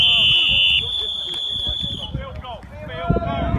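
Referee's whistle blown in one long, shrill, steady blast of a little over two seconds, signalling the end of the play. Shouting voices of players and spectators follow.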